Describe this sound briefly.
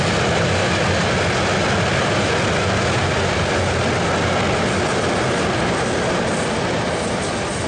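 Kaindl container freight train hauled by a pair of ÖBB 1163 electric locomotives passing on the rails.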